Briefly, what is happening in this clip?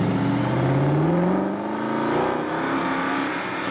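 Wiesmann sports cars accelerating and revving past one after another, the engine pitch climbing and dropping repeatedly as each car pulls away.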